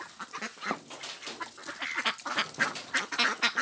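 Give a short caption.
A flock of domestic ducks quacking without a break, many calls overlapping at once.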